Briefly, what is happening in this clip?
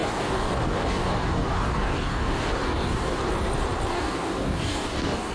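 City road traffic, cars and trucks passing, under a constant low rumble of wind and road noise on a bicycle-mounted action camera's microphone.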